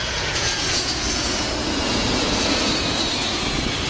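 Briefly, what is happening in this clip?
Boeing 767-200's twin turbofan engines at approach power as the airliner passes low overhead on final approach.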